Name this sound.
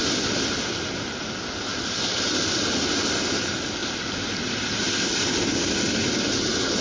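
ocean surf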